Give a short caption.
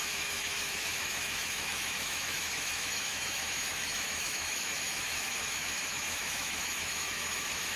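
Band sawmill running steadily, its blade sawing lengthwise through a teak log. A constant low motor hum under the hiss of the cut, with a faint high whine from the blade.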